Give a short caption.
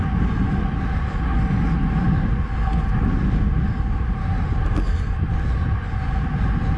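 Wind rushing over a bike-mounted camera while a road bike rolls at speed on Roval Rapide CLX64 deep-section carbon wheels, with a steady hum of the tyres on asphalt.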